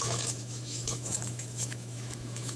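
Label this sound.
paper slips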